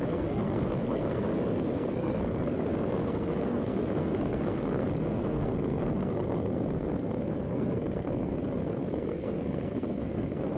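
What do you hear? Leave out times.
Flylight single-seat flexwing microlight trike in flight: a loud, steady wind rush over the microphone mixed with the engine and propeller.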